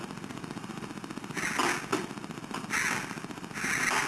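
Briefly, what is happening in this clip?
Lego Technic walking robot dog's gears and plastic legs clattering in four short rattling bursts.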